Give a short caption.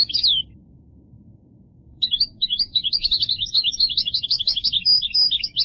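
European goldfinch singing.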